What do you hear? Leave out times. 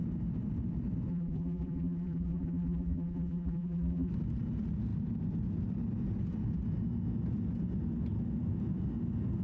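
Boeing 737-800 airliner on its takeoff roll, heard inside the cabin: the jet engines run steadily at takeoff power over a deep rumble.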